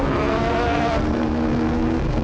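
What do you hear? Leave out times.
250 cc single-cylinder dirt bike engine under way, heard loud from the rider's seat. Its pitch rises and falls with the throttle.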